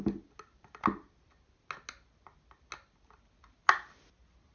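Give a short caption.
Hand screwdriver driving screws into a wooden prop-rifle stock: quiet scattered clicks and taps of the tool working the screws.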